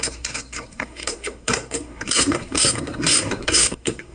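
A hand socket ratchet clicking in short bursts of quick strokes as it turns a bolt, loudest about halfway through and easing off near the end.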